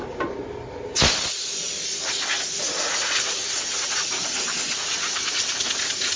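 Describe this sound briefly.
Compressed-air blow gun on an air hose hissing as it blows dust and dirt out of a car.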